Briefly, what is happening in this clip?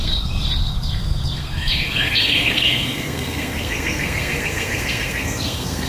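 Many birds chirping and calling over a steady high-pitched whine and a low rumble.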